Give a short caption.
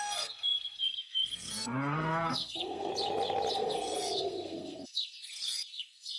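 Birds chirping over and over, mixed with farm-animal calls.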